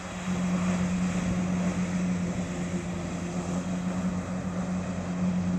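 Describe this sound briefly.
Jet ski engine running under load, pumping water up the hose to a FlyHero board's jets.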